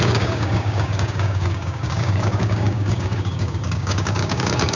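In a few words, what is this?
car engine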